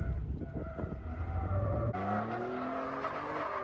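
Ford F-150 pickup drifting on pavement. For the first half the engine is heard from inside the cab as a low, rough rumble. About halfway in the sound switches to the truck heard from outside: tires squealing in a slowly falling screech over the engine revving up and down.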